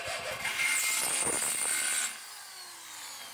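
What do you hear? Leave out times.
Corded electric drill boring into a white metal frame tube, the bit grinding through the metal.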